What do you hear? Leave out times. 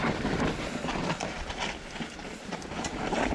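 Wind buffeting the microphone on a fast mountain-bike descent, with a steady rattle and knocks from the bike over rough, steep trail.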